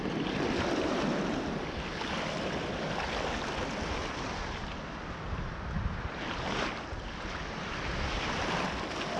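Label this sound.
waves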